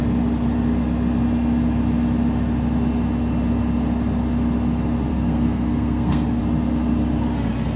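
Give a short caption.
JCB JS145W wheeled material handler running, its diesel engine and hydraulic pump giving a steady hum and whine while the boom and elevating cab are worked.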